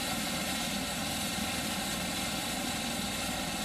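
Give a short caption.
Airbus EC145 T2 (H145) helicopter running on the ground: its twin Turbomeca turboshaft engines whine steadily and the main rotor turns, a loud, even sound with no change in pitch.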